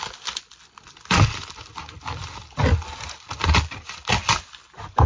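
Plastic bubble mailer crinkling and tearing in several short bursts as a dull old knife is worked through its edge to cut it open.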